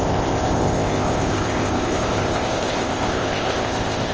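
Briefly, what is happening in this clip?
Steady drone of motor-driven machinery with a low hum.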